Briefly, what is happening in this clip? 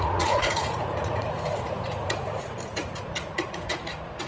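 Small plastic seasoning sachets crinkling, being torn open and shaken out, with a run of light clicks and taps.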